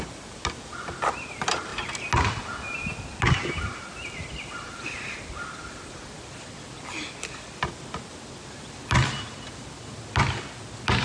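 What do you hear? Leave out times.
A basketball bouncing on an asphalt driveway.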